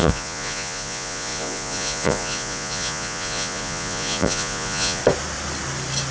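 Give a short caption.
Gloved hands handling and pressing potting soil in a ceramic pot: a soft steady hiss of handling, broken by scattered sharp knocks.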